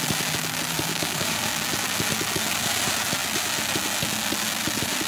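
Raccoon 'Sucker Punch' 500 g sprinkler cake firing crackling willow comets in rapid succession: a fast, even string of launch thumps under a continuous crackling hiss.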